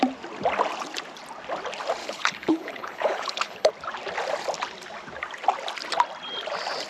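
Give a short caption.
Sea kayak paddle strokes dipping into the water over and over, with splashing and water dripping off the paddle blades.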